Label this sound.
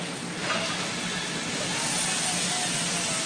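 brazing torch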